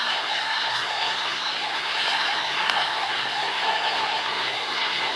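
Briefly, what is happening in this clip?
Steady mechanical background noise.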